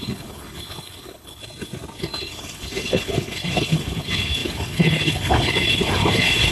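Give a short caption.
Street sounds beside a stopped motor scooter: scattered clicks and knocks.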